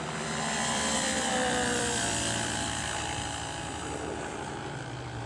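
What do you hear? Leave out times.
Propeller-driven engine of a radio-controlled model warbird flying low passes. The engine note drops in pitch each time the plane goes by, several times over.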